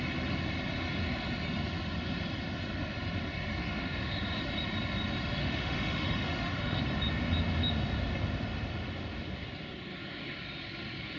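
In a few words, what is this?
diesel engine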